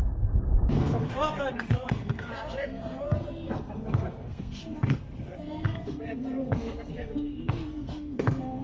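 A basketball being dribbled on a hard outdoor court, one bounce a little under every second, with players' voices. A short low rumble comes first.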